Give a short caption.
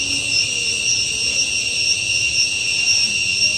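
Steady high-pitched chirring of insects in the surrounding vegetation, with a few faint light clicks from hands working a scion cutting with pruning shears.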